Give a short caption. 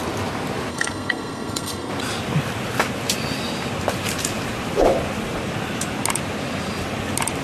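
Large machete-style knife chopping on a wooden board: scattered sharp chops.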